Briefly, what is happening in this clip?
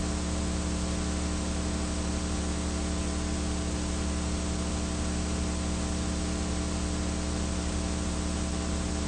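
Steady electrical mains hum with a layer of hiss, unchanging throughout, with no other sound standing out above it.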